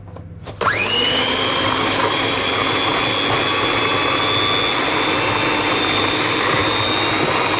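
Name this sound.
hand mixer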